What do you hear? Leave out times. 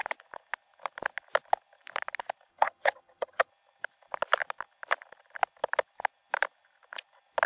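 Computer keyboard being typed on: quick, irregular key clicks in short runs with brief pauses between them.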